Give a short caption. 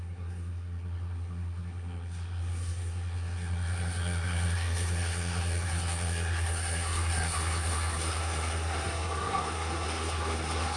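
Diesel locomotives of an empty Union Pacific coal train approaching and arriving alongside.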